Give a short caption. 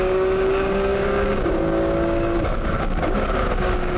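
Porsche 911 GT3 Cup race car's flat-six engine at racing speed: its pitch sweeps up under acceleration and drops with each upshift, and it falls away and climbs again through a corner.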